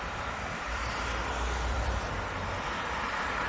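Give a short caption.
Steady noise of busy multi-lane motorway traffic, the tyres and engines of passing cars.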